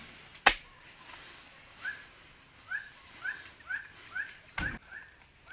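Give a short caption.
Animal calls.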